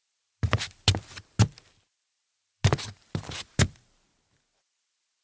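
Sneaker footsteps on a hollow wooden floor, turning around: two sets of three heavy steps, each step about half a second apart, the first set about half a second in and the second about two and a half seconds in.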